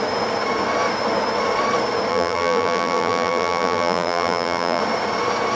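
The Breville Barista Express BES870's built-in conical burr grinder running, grinding the second single-shot dose of espresso beans into the portafilter. The grinding is steady, with a steady motor whine over it.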